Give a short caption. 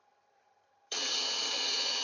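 Steel tube being worked in three short bursts of metal-fabrication noise.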